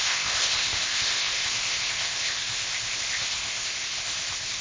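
Minced meat (keema) sizzling as it fries in hot oil in a nonstick frying pan: a steady hiss with a few faint pops.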